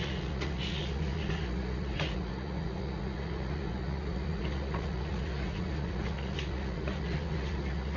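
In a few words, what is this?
hum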